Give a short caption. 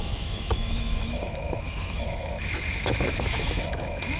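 Huina RC excavators' electric motors whining in short steady tones that switch on and off as the arms and buckets move. Scattered clicks and scrapes come from the buckets working the dirt.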